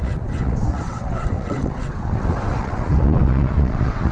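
Wind buffeting the body-worn camera's microphone, a steady low rumble.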